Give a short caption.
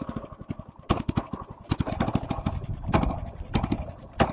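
A small boat's petrol outboard motor running steadily.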